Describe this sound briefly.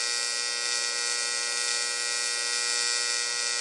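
AC TIG welding arc on aluminum from a Lincoln Electric Square Wave TIG 205 at 120 amps and a 120 Hz AC frequency.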